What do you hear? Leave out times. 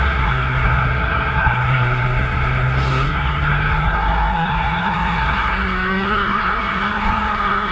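Motorcycle engine running under way.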